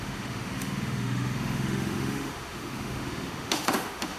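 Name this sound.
hum and clicks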